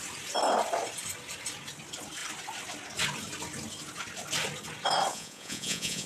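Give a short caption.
Dishes and metal utensils clinking and clanking in a kitchen, several sharp clanks.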